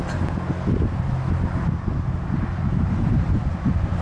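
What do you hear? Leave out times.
Wind buffeting a handheld camera's microphone outdoors in irregular low rumbles.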